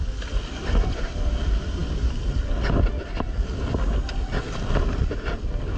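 Wind buffeting the microphone at sea, over a steady wash of water, with a few short sharp knocks in the middle.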